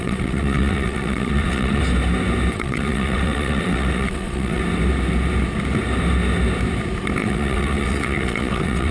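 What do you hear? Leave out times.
Flight-deck noise of an Airbus A330-200 taxiing: a steady hum and low rumble from the engines at taxi power and the aircraft's systems. Scattered short knocks and rattles come through as it rolls over the apron.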